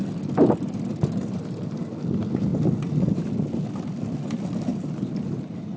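Rolling rumble and rattle of a plastic toy wagon's hard wheels on asphalt as a bicycle tows it, steady throughout, with one brief louder bump about half a second in.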